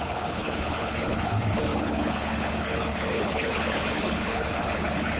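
Diesel engines of a Komatsu PC200-6 excavator and a dump truck running steadily at low revs, an even low hum.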